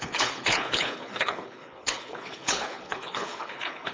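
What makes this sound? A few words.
chess pieces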